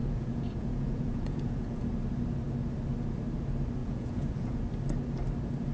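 Steady low electrical hum and hiss of a home recording setup, with a few faint clicks from computer mouse buttons and keys.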